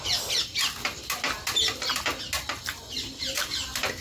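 Close-miked eating sounds of rice and curry being chewed: wet mouth smacks and clicks, a few a second.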